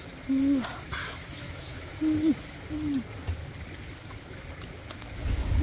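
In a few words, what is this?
humming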